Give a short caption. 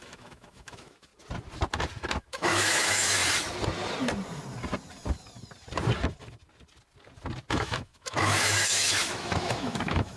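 Festool track saw cutting pine boards to size along a guide rail.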